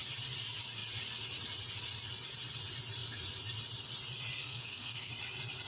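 Steady, even hiss of bitter gourd and chicken cooking in a pot on a low flame on the stove, with a faint low hum beneath.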